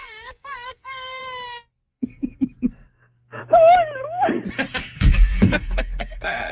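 A woman crying and wailing in a high, wavering voice over a phone line, breaking off after about two seconds; after a short pause, laughter from the studio, with a deep low rumble coming in about five seconds in.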